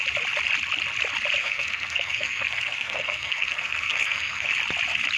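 Shallow water running steadily down a muddy channel, with many small fish wriggling and splashing in the flow and giving a constant fine crackle of little splashes.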